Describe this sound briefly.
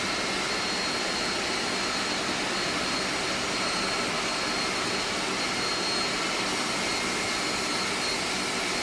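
Steady running noise of an air-conditioning plant room's machinery, chillers and pumps, with a constant high whine over a broad hum.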